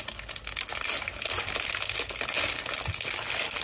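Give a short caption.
Clear plastic packaging bag crinkling and tearing as it is cut open with small scissors and pulled off a plastic toy part.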